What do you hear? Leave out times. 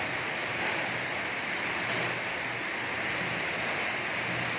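Hexagonal wire mesh machine running at a steady production pace: a dense, even mechanical rush of noise with a faint low pulsing rhythm underneath.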